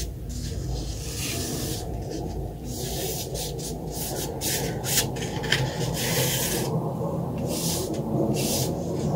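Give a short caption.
A black drawing stick scratching across textured, painted mixed media paper as outline lines are sketched.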